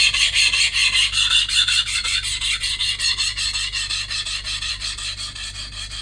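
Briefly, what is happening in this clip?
Santoku blade being stroked back and forth on a coarse 180-grit whetstone in rapid, even, gritty strokes of steel on stone, grinding the chipped edge back.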